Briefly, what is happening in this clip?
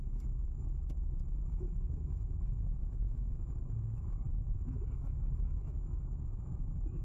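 Steady low rumble of a car driving, heard from inside the cabin: engine and tyre noise on a packed-snow road. A faint constant high-pitched whine sits over it.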